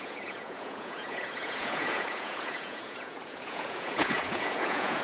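Sea waves washing onto the shore: a steady rushing that swells and eases every few seconds.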